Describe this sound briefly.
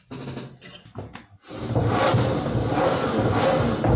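Workshop handling sounds in short separate bursts: steel parts knocked and set down on a wooden bench, an adjustable wrench turning nuts, and wooden pieces knocked together.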